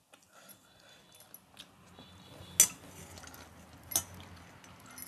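Metal clinks against a stainless-steel bowl as water rice is scooped from it by hand: small ticks, then two sharp clinks about a second and a half apart, the first the loudest. A softer eating sound comes near the end as the rice goes to the mouth.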